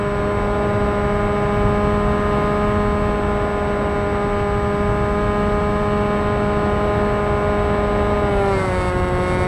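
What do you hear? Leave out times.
Electric motor and propeller of an FT Explorer RC model plane in flight, a steady whine recorded on board with wind rushing past.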